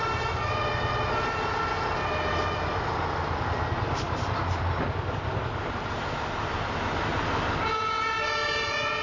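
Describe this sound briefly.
Two-tone fire engine sirens (the German Martinshorn), each switching back and forth between two pitches, as fire trucks drive past in procession.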